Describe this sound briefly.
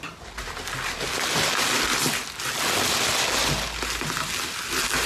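Plastic bubble wrap crinkling and rustling as it is handled and pulled out of a box, with foam packing peanuts shuffling.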